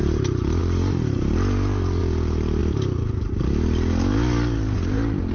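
Kawasaki KLX110 pit bike's small single-cylinder four-stroke engine being ridden, its pitch rising and falling again and again as the throttle is opened and eased, with a few knocks and rattles from the bike over rough ground.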